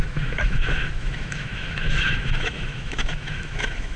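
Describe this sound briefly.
Snowboard sliding and scraping over snow, with wind rumbling on the microphone. A few sharp knocks cut through.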